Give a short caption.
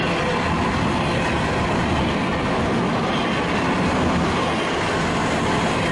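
Double-stack intermodal freight train's container well cars rolling past close by: a steady, loud rumble and clatter of steel wheels on the rails.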